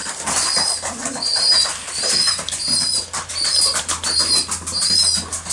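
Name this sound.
pigeon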